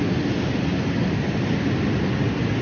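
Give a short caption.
Long freight train of empty wagons rolling past on the rails, a steady, continuous noise of the wheels and wagons.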